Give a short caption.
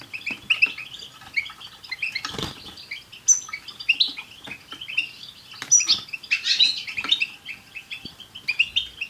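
Several European goldfinches singing together: a dense, continuous twittering of quick chirps and trills.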